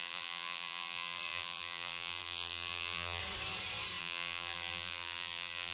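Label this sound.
toy drone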